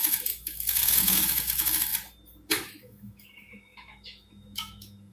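Typical industrial single-needle sewing machine stitching a seam at speed: a fast, even rattle with a brief break about half a second in, stopping about two seconds in. A sharp click and light fabric-handling noises follow.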